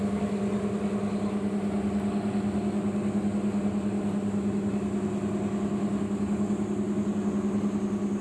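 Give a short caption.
Engine of the small passenger ferry No. 18 Wakato Maru running steadily with an even, low hum.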